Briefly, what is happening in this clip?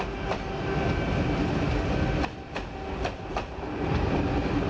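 České dráhy class 680 Pendolino electric train running close past at speed: a loud rumble of wheels on rail.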